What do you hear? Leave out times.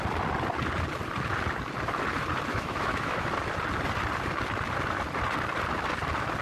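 Running noise of an express passenger train heard from a carriage window.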